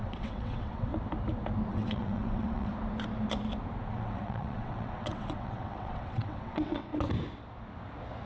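Light metal clicks and taps as a pick tool and hands work an aluminium engine side cover onto a two-stroke dirt bike's crankcase, lining up the water pump gear and dowel pins. About six and a half seconds in come a few sharp knocks as the cover seats onto the case, over a faint low hum.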